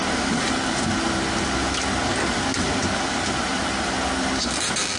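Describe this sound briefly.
Scattered clicks and knocks with a few short scraping, rustling bursts from hands working on wiring and hose inside a car, over steady background noise.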